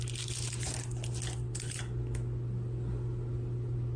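Cosmetic packaging crinkling and rustling as it is handled, a quick run of crackles lasting about two seconds.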